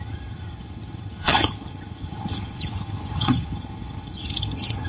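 A slingshot fishing rig fires an arrow into a canal with one sharp snap of the released bands about a second in. A softer click follows about two seconds later.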